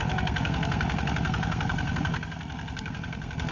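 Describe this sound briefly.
Single-cylinder diesel engine of a Quick G3000 two-wheel hand tractor running steadily under load while tilling a wet rice paddy. Its loudness steps up and down abruptly several times and is loudest through the long middle stretch.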